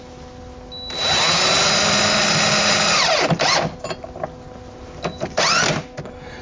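Cordless drill running in two goes. A long run of about two and a half seconds starts half a second in and winds down with a falling whine. A few quick blips of the trigger follow, then a second short run about five and a half seconds in, which also winds down.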